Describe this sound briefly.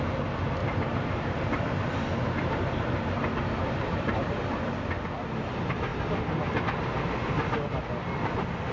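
Cargo ship's diesel engine running steadily, a low hum with a busy rattling clatter over it.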